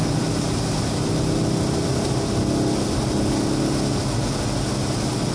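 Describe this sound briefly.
2014 VW Golf VII R's turbocharged 2.0-litre four-cylinder heard from inside the cabin under hard acceleration.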